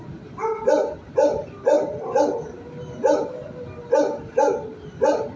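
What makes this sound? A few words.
dog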